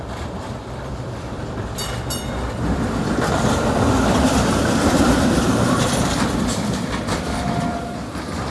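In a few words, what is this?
trolley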